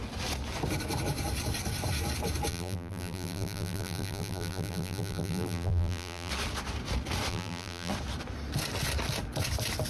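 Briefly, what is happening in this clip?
Small bristle brush scrubbing back and forth over the freshly soldered joints on the underside of a circuit board, a quick run of rasping strokes.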